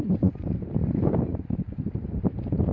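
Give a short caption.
Wind buffeting the microphone, an uneven low rumble that rises and falls in quick gusts.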